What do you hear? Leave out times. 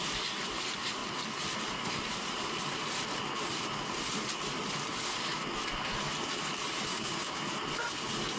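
Artificial Christmas tree branches rustling and crackling as they are handled and spread, over a steady hiss.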